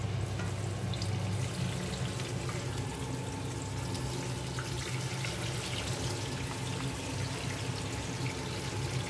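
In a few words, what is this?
frying fish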